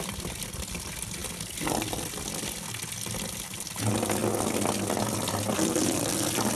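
A thin stream of water pouring off a roof gutter and splashing into a 55-gallon plastic tub, a steady running-water sound that grows louder about three and a half seconds in.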